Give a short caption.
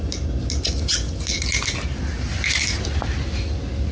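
Sheltie puppy chewing and pawing a small white plastic object: irregular crisp clicks and scrapes of teeth on hard plastic, with the toy knocking about on a tile floor.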